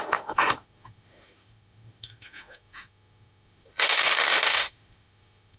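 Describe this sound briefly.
Small metallic clinks and knocks as the aluminium heat sink and screws are handled against the plastic induction cooktop casing.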